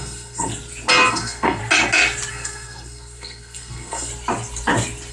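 Metal utensil clinking and scraping against a stainless steel ice-cream pot set in crushed ice, as soft ice cream is scooped out into a mug: a few short sharp clinks, the loudest about a second in and again about two seconds in.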